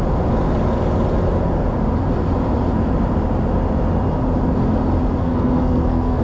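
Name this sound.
car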